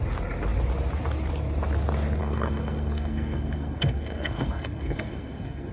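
Handling things in the open boot of a car: a few scattered knocks and rustles over a low steady rumble, with a short high chirp near the end.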